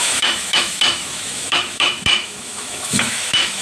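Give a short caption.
Hammer striking a flat metal piece held against the seized centre fitting of a soybean grinder's disc, knocking it to loosen it.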